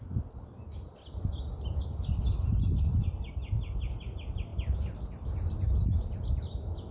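A songbird singing a long run of quick, repeated high chirping notes, starting about half a second in. Low thumps and rumble sit underneath, loudest about two and a half and five and a half seconds in.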